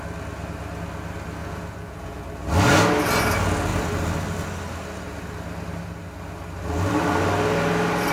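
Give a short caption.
A 1996 Ford Explorer's 5.0-litre Windsor V8 at 197,000 miles being revved several times, each rev swelling and falling back.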